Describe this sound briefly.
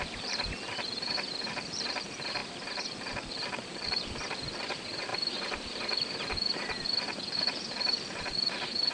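A cricket chirping steadily in a high, evenly repeating rhythm, with faint birdsong now and then.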